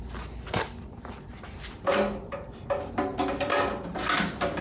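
Hands handling parts of a race car's battery hold-down: one sharp click just under a second in, then from about two seconds in a run of knocks, scrapes and rustles.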